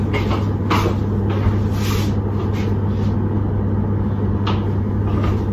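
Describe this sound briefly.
Steady low hum in a kitchen with a few scattered light knocks and clicks of things being handled.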